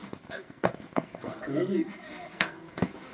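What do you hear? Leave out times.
Adults talking quietly while a baby and a toddler babble and squeal now and then.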